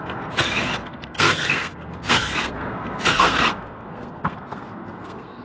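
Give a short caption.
MIG welder arc crackling.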